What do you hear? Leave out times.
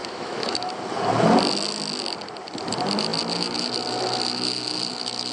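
A small fishing boat's engine running steadily.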